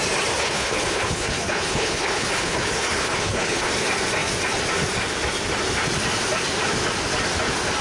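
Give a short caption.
Ex-South Australian Railways 4-8-4 steam locomotive No. 520 working a train uphill: a steady loud mix of exhaust, steam hiss and wheels on the rails.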